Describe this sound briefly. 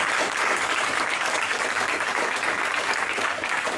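A small audience applauding, many hands clapping at once in a steady run.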